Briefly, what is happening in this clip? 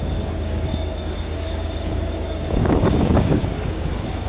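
Vaporetto water bus engine running steadily with a low rumble as the boat gets under way.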